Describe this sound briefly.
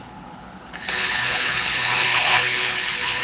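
Handheld 1500 W fiber laser cleaning head stripping caked rust off a steel air brake drum.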